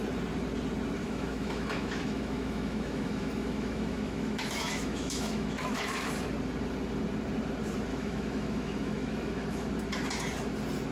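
Metal tongs clinking and scraping against a skillet and ceramic plates as cooked greens are served out, in short scattered clicks with a cluster about halfway through. A steady low hum runs underneath.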